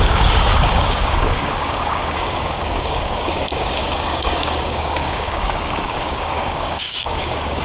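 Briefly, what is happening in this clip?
Steady rush of creek water flowing through a rock chute.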